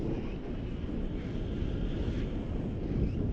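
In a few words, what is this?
wind noise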